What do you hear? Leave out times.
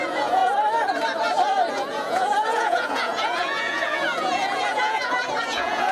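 Many people praying aloud at once, their voices overlapping in a continuous loud babble, with some rising and falling calls above it.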